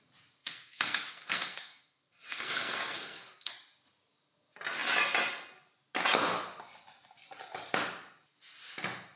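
Disassembled rotary hammer parts (the gear housing and the geared spindle assembly) being set down and shifted around in a metal tray: about six separate clattering, scraping handling noises, each lasting up to about a second.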